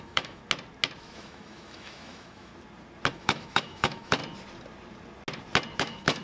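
A ball-peen hammer tapping the top of a wooden stick used as a drift to drive a part down into a Yamaha Warrior quad engine. The taps come in three bursts of about five quick, sharp strikes each, roughly three a second, with short pauses between the bursts.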